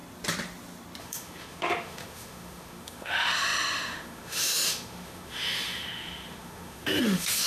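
A woman reacting to downing a shot: a few small clicks, then sharp hissing breaths and a short cough-like burst. Near the end comes a loud groan that falls in pitch.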